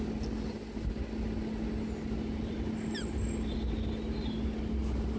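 A steady low engine hum over a rumble, like a vehicle idling, with a brief high chirp that falls in pitch about two and a half seconds in.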